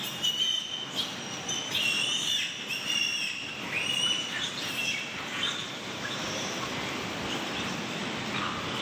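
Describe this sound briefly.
A litter of piglets squealing and jostling as they suckle at a sow.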